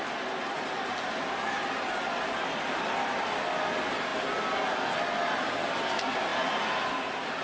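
Baseball stadium crowd noise: many voices talking at once in a steady murmur, with no single voice standing out.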